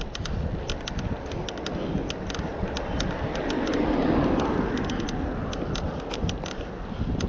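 Wind rushing over the microphone of a moving bicycle, with a car passing close by that swells and fades about three and a half to four and a half seconds in. Sharp clicks and ticks keep breaking through the rush.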